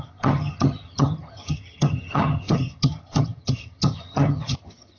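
Wooden pestle pounding in a wooden mortar, crushing ingredients: about fourteen knocks, roughly three a second, that stop suddenly near the end.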